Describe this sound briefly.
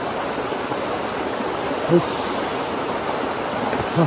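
Small mountain stream running over rocks in a little cascade: a steady, even rush of water.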